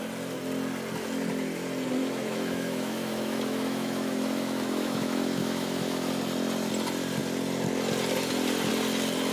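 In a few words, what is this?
tractor engine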